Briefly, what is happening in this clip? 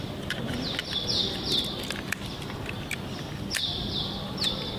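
A car drives past close by.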